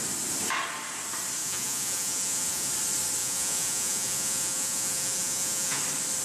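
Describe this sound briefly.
Forge shop machinery working hot steel: a roll forging machine preforming a glowing billet for a connecting rod, with scattered metallic clanks and knocks.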